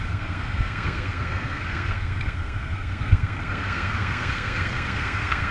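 Wind rushing over the camera microphone during a paraglider flight: a steady rush with low buffeting rumble. Near the end a short beep of one steady pitch starts.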